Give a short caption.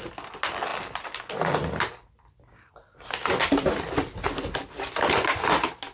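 Cardboard box and plastic packaging being handled and pulled open, crinkling and rustling in irregular bursts.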